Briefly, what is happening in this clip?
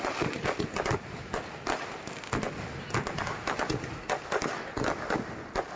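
Aerial fireworks display: a dense, unbroken barrage of shells bursting overhead.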